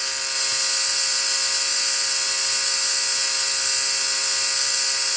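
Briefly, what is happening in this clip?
R1 Wurks 21.5-turn brushless RC motor spinning at a steady speed, driven by a motor analyzer for a timing reading with its can timing set to 30 degrees. A steady whine made of many even tones.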